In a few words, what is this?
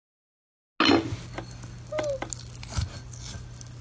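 oobleck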